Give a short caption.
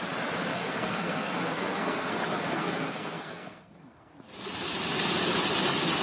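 Water of a small rocky stream rushing over a little cascade, a steady hiss.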